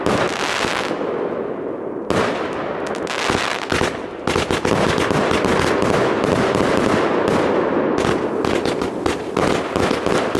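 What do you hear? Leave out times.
Big firework cake (multi-shot battery) firing: a steady run of launch thumps and aerial bursts with crackle between them.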